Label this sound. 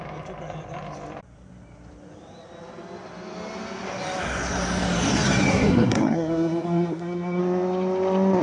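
rally car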